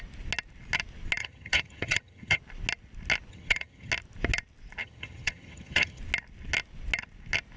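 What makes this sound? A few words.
footsteps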